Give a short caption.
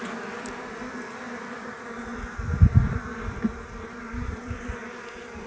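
Honeybees humming steadily from an open hive box, a dense even buzz.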